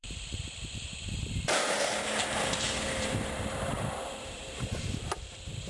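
A single shot from an Eddystone US Model of 1917 bolt-action rifle in .30-06, about two seconds in, followed by a sustained noisy tail that fades over about three seconds.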